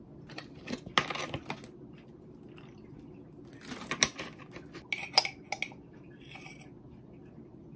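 Clinks, knocks and scrapes of a glass peanut butter jar and a metal spoon being handled at a table. They come in two short clusters, about half a second in and again from about four to six seconds in, as the jar is opened. A low steady room hum runs underneath.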